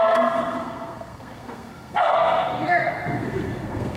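A small agility dog giving high-pitched, drawn-out barks while running the course: one at the start, and another about two seconds in.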